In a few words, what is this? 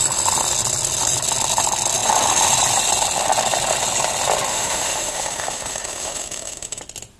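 bearing balls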